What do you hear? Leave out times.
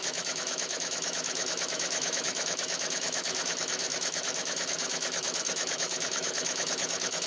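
Feiyue multi-needle commercial embroidery machine stitching, running steadily without a pause.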